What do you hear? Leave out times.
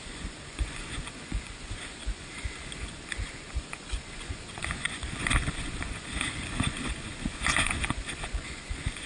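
Skis swishing through deep powder snow, heard from a camera worn by the skier, with uneven low thuds and a few sharp knocks.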